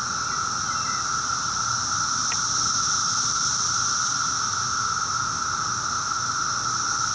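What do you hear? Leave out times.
A loud chorus of Brood II periodical cicadas singing: a steady din at two pitches, a lower buzz and a higher one.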